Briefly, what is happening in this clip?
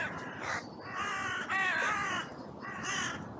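Carrion crows cawing.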